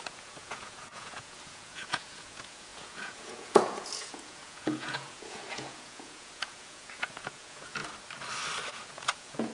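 Hands handling a tablet stand and tablet on a wooden table: scattered clicks and knocks, the loudest about three and a half seconds in. Near the end the tablet is slotted into the stand's dock port.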